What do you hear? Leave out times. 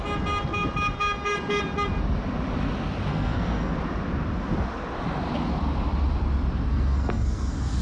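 Street traffic: cars driving past on a road, a continuous rumble and tyre noise.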